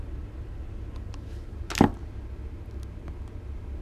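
Two sharp metallic clicks, about two seconds apart, with a few faint ticks between, as pliers work at the spring clip of a new motorcycle chain's master link that won't come off. A low steady hum runs underneath.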